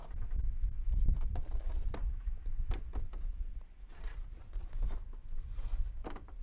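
Knocks and scrapes of OSB sheathing sheets being handled and shoved up onto wooden roof rafters, a dozen or so irregular sharp knocks over a steady low rumble.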